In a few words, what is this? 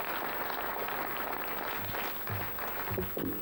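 applause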